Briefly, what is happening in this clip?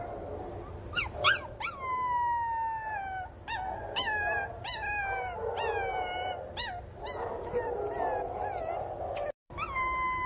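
Pinscher puppy crying loudly, a distress cry at missing its mother.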